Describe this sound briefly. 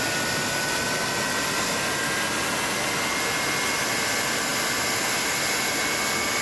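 Rolls-Royce/Snecma Olympus 593 turbojet spooling up on a pneumatic start.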